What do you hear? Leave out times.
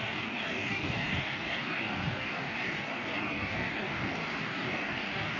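A river in flood rushing over rocks in rapids, a steady rush of water.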